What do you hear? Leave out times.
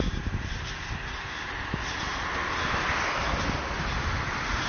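Road traffic going by.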